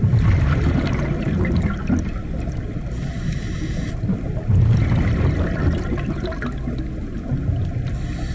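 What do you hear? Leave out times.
A scuba diver breathing through an open-circuit regulator underwater.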